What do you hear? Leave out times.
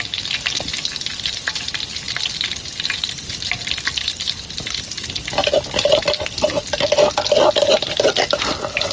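Hot oil sizzling steadily in a blackened wok over a wood fire, with a metal ladle stirring in it in a few short spells.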